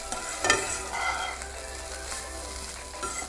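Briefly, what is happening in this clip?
Shredded chicken and spices sizzling in oil in a nonstick pan while a slotted spatula stirs and scrapes them over a low flame, with a few sharper scrapes against the pan.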